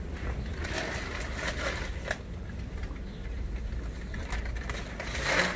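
Newspaper pages rustling and crinkling as they are handled, in two spells: about a second in, and again near the end as the paper is lowered and folded.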